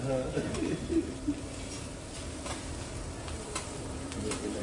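Food sizzling on a hot hibachi griddle, with scattered sharp clicks of spatulas striking and scraping the plate.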